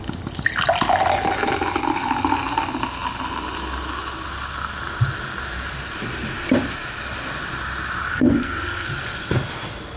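Carbonated cider poured from an aluminium can into a tall glass, starting about half a second in, with a fizzing splash that eases off as the glass fills. A few sharp knocks follow near the end; the loudest is the can being set down on the table.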